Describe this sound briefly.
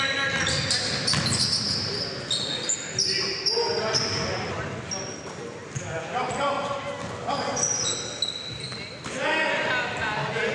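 A basketball bouncing on a hardwood gym floor during play, amid players' voices and calls echoing in a large hall.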